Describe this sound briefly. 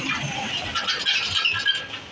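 A tractor drives past close by, its engine running and its metalwork rattling.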